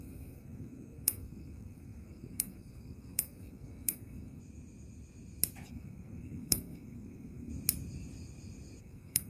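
Kaneshin No. 35E bonsai scissors being opened and closed in the air, their steel blades snapping shut with about nine sharp snips roughly a second apart.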